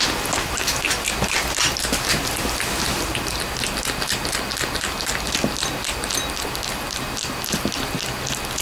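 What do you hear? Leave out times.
Kitten chewing its food.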